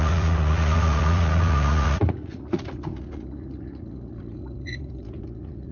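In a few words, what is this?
boat engine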